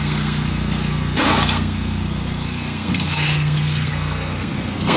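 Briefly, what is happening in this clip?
Small petrol engine of a vibrating plate compactor running steadily, its level dipping a few times, with short scrapes and crunches of a shovel working gravel.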